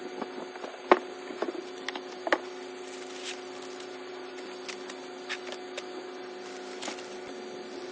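Unpacking sounds: cardboard and plastic packaging rustling as lawn-edger parts are lifted out, with scattered knocks and clicks, the sharpest about a second in. A steady hum runs underneath for most of it.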